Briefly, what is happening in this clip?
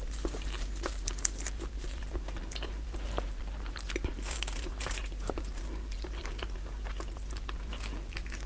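Close-up mouth sounds of chewing, mixed with the small crackles of whole cooked shrimp shells being peeled by hand. A scatter of short clicks and crunches.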